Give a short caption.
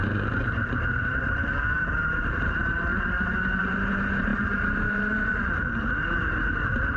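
Rotax Max 125cc single-cylinder two-stroke kart engine running at racing revs.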